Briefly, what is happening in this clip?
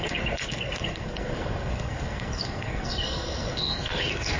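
Dawn birdsong from several wild songbirds.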